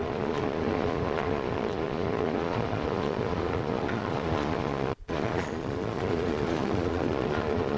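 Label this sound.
nail making machine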